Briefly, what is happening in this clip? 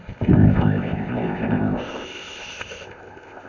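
Scuba diver breathing through a regulator underwater.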